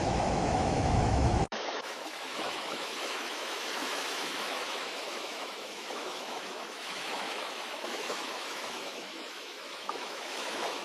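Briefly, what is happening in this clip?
Fast muddy floodwater rushing past in a steady torrent.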